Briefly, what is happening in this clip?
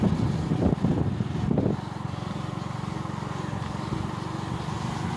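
Motorbike engine running steadily while riding, with wind and road noise on the microphone.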